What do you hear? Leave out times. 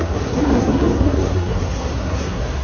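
Marker writing on a whiteboard: faint, intermittent short squeaks and scratches of the tip on the board.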